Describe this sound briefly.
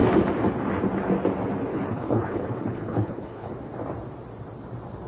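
Thunder with rain.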